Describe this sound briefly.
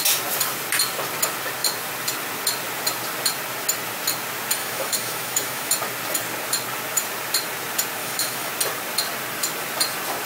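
Antique English eight-bell chiming clock movement ticking, a fast, even tick from its escapement.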